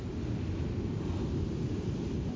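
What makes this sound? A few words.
surf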